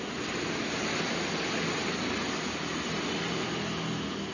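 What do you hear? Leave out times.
Background road traffic.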